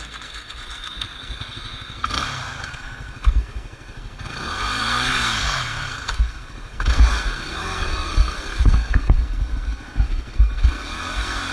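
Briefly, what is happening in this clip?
Yamaha WR250R's single-cylinder four-stroke engine revving up and down in several bursts, with clatter and knocks as the bike crosses rocks and ruts.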